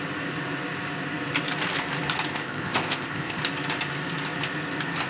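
Undulated surf clams (kerang batik) in their shells clicking and clattering against each other and the pan as they are stirred with a wooden spatula: irregular sharp clicks that get busier from about one and a half seconds in, over a steady low hum.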